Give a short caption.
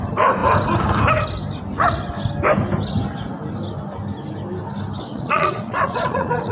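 Caged caller bulbuls calling in short, repeated pitched phrases with brief pauses between clusters. These are decoy birds kept to draw wild bulbuls in.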